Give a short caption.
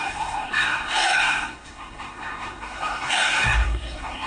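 Chickens clucking and calling faintly, several short pitched calls scattered through.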